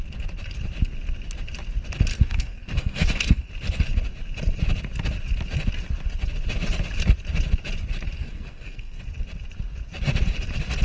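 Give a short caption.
Downhill mountain bike running over rocks and roots.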